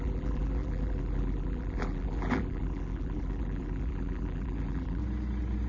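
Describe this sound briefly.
Engine idling steadily under the Unic 340K truck crane work.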